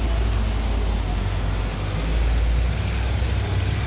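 Street traffic passing close on a wet road: a steady low rumble of vehicle engines with an even hiss of tyres over it.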